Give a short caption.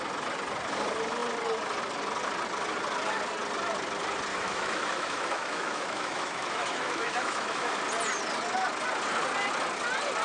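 Heavy recovery truck with its engine running as it drives past, with people talking around it.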